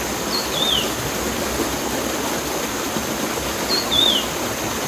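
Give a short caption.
Insects trilling steadily at a high pitch.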